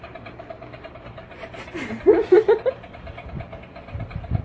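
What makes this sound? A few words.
toy motor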